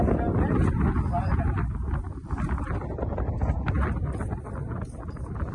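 Wind buffeting the microphone in a steady low rumble, with voices in the background.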